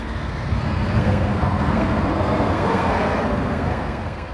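Military jet going past at speed on the runway: its jet engine noise swells, holds as it passes closest, then fades with a faint falling whine.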